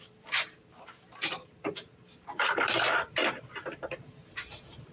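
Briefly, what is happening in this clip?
Light clinks and taps of small nail-art tools and gel pots being handled on a table: a few scattered taps.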